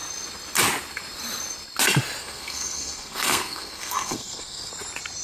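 Three sharp knocks about a second and a half apart, over a steady high chirring of forest insects.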